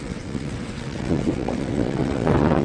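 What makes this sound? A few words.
motorcycle engine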